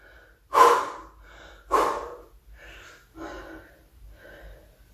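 A man breathing hard while holding an abdominal crunch: two strong exhales about a second apart, then quieter, quicker breaths.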